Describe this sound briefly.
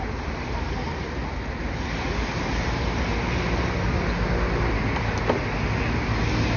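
Gentle sea surf washing over a rocky shore and a shallow beach, with wind buffeting the microphone.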